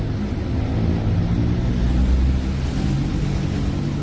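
City street traffic: vehicle engines running and passing as a steady low rumble that swells about halfway through.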